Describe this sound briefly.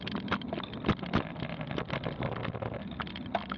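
Rolling road noise picked up by a vehicle-mounted action camera moving slowly along city streets.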